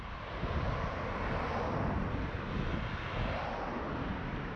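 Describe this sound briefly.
Street traffic with wind buffeting the microphone.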